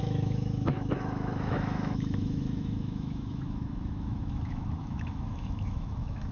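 Water trickling and splashing as a bamboo fish trap is lifted out of a flooded field and emptied, with two sharp knocks about half a second in, over a steady low rumble.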